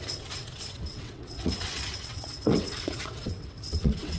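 Kittens playing on a rug: a few soft paw thumps as they pounce and scramble, with light rustling from a feather toy being batted.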